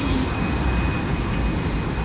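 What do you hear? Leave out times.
Vityaz-M low-floor tram pulling in to a stop.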